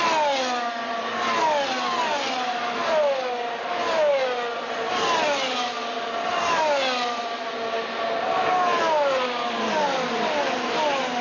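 Formula 1 cars' 1.6-litre turbocharged V6 hybrid engines at high revs passing one after another at speed, each car's pitch dropping as it goes by, in a close train of more than a dozen passes.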